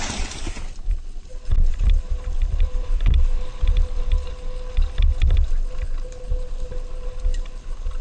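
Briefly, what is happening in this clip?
Wind buffeting and rumble on a helmet-mounted camera's microphone as a mountain bike runs fast down a rough dirt trail, with frequent knocks from the bike over bumps.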